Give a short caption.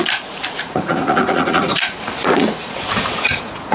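Oak blocks handled on a wooden workbench: several sharp knocks as they are set down and shifted.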